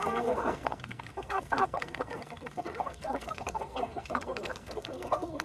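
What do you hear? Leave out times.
A flock of chickens and roosters clucking continuously with overlapping calls.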